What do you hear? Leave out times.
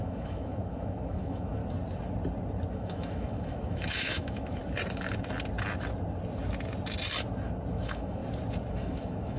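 Rustling, scraping and clicking of a seatbelt cover being worked onto a car seatbelt, over a steady low rumble.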